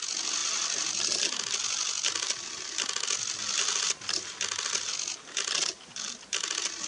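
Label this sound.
snow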